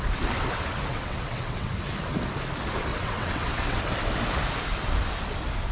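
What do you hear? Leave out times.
Small surf breaking and washing up the beach.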